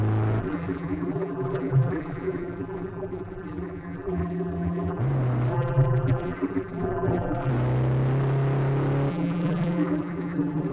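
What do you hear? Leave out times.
Alfa Romeo 147 JTD's four-cylinder turbodiesel engine under hard acceleration, climbing in pitch through each gear.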